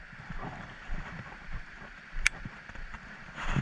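Wind rumble and handling bumps on a body-worn camera's microphone, with one brief sharp high click about two and a half seconds in.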